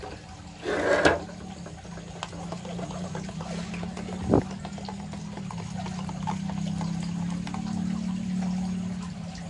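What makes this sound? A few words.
pouring liquid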